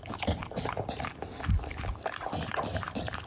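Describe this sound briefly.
A dog chewing and eating pizza.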